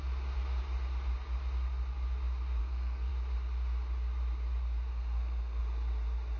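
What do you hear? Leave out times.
Steady, loud rumble and rush of a fighter jet's engine and airflow heard inside the cockpit.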